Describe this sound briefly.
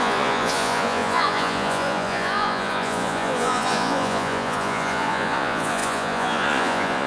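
Indistinct voices of players and onlookers echoing in an indoor sports hall, with a few sharp taps from play on the court.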